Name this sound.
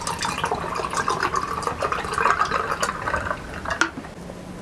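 pouring drink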